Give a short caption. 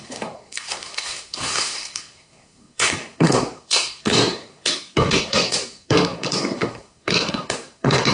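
Kitchen handling sounds.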